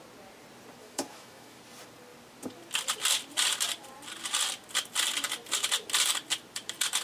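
QiYi Valk 3 speedcube being turned fast in a timed solve: a dense run of rapid plastic clicks and clacks that starts about three seconds in, after a near-quiet stretch with a couple of single clicks.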